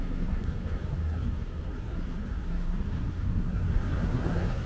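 Street traffic noise: motor vehicles running close by, with a steady low rumble.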